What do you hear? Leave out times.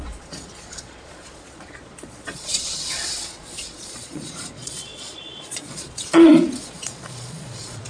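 Cutlery clinking and scraping against plates as instant noodles are eaten, in scattered short clicks.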